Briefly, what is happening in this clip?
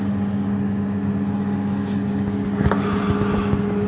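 A steady low electrical hum.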